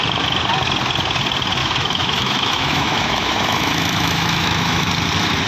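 Farm tractor's diesel engine running steadily while it hauls a trolley heavily loaded with sugarcane.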